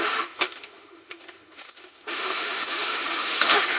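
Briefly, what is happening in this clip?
Hacksaw cutting through a wooden batten in several bouts of fast strokes.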